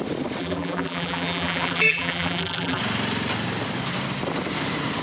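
Motorcycle running along the road, engine and road noise steady, with one short horn beep about two seconds in.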